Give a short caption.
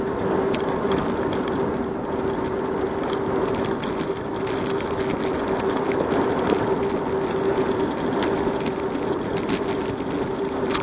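Bicycle riding noise picked up by a bike-mounted camera: tyres rolling on asphalt and wind on the microphone, with a steady hum and small rattles and clicks from the bike and mount over bumps.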